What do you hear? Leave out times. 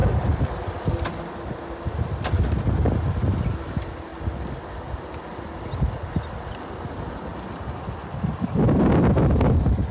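Wind buffeting the microphone of a camera on a moving motorbike, very loud and heaviest in the low end, with a strong gust shortly before a sudden cut to a much quieter background.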